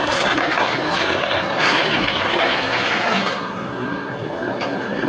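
Small battery-powered DC motor of a homemade toy car whirring steadily, with the rattle of its bottle-cap wheels rolling over rough concrete and a few sharp clicks in the first half. It gets a little quieter about two thirds of the way through.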